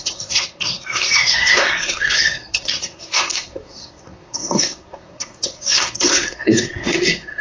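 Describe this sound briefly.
Tempered glass side panel of a PC case being handled and fitted against the case frame.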